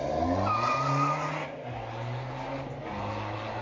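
BMW 2 Series coupe pulling away hard, its engine revving up with a short tyre squeal about a second in; the engine note breaks off briefly and then pulls on steadily.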